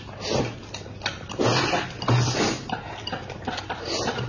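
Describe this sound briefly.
Two people eating noodles with chopsticks: irregular clicks and scrapes of chopsticks against a large enamel basin and a china bowl, with a few longer bursts of slurping and chewing.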